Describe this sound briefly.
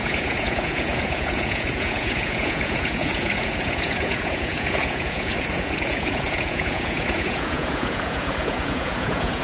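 A shallow rocky stream flowing over stones.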